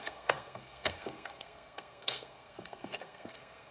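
Paper banknote handled by fingers: a few quiet, scattered crisp clicks and crinkles of the paper, the sharpest about two seconds in.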